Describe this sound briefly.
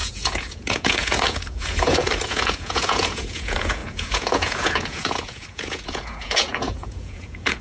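Hands crushing and crumbling a block of dyed gym chalk into powder.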